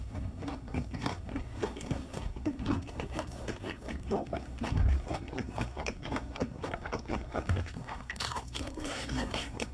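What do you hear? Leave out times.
Close-up crunching and chewing of crispy boneless fried chicken coated in seasoning powder.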